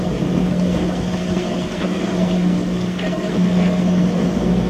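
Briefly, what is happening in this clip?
Whirlpool WTW7300DW top-load washer running its rinse-and-spin cycle.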